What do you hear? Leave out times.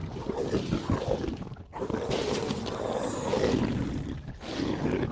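Long, rough roaring calls, presented as a sasquatch recording.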